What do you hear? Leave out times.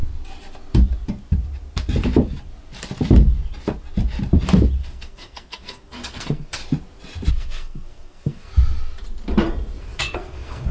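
Irregular knocks, clunks and clicks of boards and tools being handled.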